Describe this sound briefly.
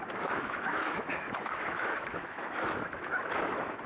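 Kayak paddle strokes splashing and river water rushing around a K1 racing kayak, a steady watery noise with irregular sharper splashes.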